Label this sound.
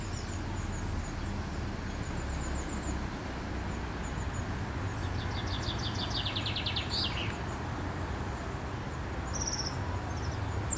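bird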